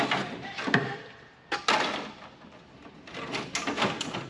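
Clatter, knocks and scrapes of telecom circuit cards and their plastic parts being handled, with a sharp knock about half a second in and a busier run of clatter near the end.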